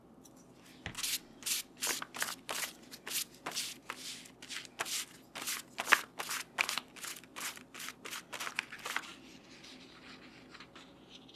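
Quick, evenly paced strokes across paper, about three a second, kept up for about eight seconds and then stopping, as the book's endpaper is worked while casing a book into its hardcover.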